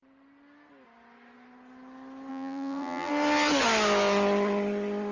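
A motor vehicle's engine passing by. A steady hum swells louder, drops in pitch as it passes about four seconds in with a rush of noise, then eases off slightly before cutting off abruptly.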